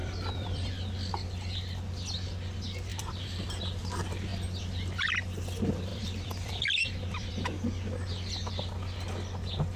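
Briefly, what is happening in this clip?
Budgerigars chirping and chattering in short, scattered calls.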